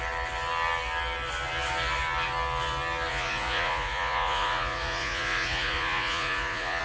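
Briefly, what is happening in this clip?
Electric dog grooming clippers fitted with a #30 blade, used to trim the hair on a dog's foot pads.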